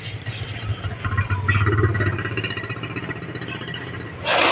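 A small engine running close by, its hum swelling for a second or two and then fading. A single click comes about one and a half seconds in, and a short loud rush of noise comes near the end.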